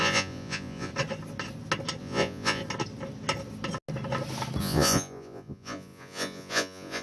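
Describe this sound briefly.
Steel mower blade clinking and tapping against the deck spindle and its star washer as it is worked into place by hand: irregular light metal clicks.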